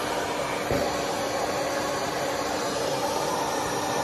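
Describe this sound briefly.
Handheld hair dryer blowing steadily, drying a wet garment.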